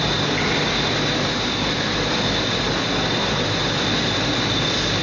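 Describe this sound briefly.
Steady factory machinery noise: a constant high-pitched whine over a low hum and a wash of mechanical noise, unchanging throughout.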